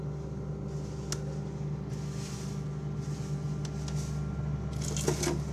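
Samsung inverter refrigerator running with a steady low hum, cooling normally again after its defrost fault was fixed. A sharp click a little over a second in and a few knocks near the end.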